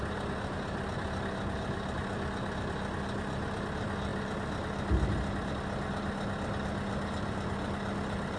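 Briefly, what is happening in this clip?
Scania R620's V8 diesel running at a steady idle while the hydraulics lower the tipper body, with a steady hum throughout.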